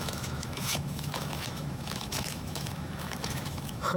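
Glossy oracle cards handled and fanned through the hands, with scattered short clicks and slides of card stock. Near the end comes a brief voice sound, a short hum.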